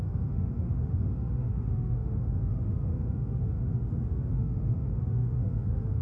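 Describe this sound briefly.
Steady low rumble inside the cabin of an Airbus A220-300 airliner with Pratt & Whitney PW1500G turbofans, with a faint steady hum above it.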